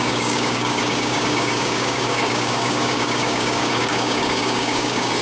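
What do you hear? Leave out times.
Milling machine running in back gear, its spindle slowly turning a long extended tap into a drilled hole: a steady motor hum.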